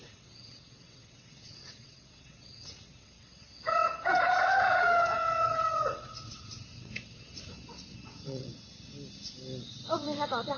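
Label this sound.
rooster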